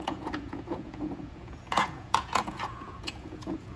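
Plastic cover pieces of a sprinkler controller housing being handled and fitted: a series of light plastic clicks and taps, the loudest a pair about two seconds in.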